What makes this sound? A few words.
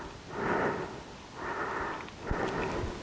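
breathing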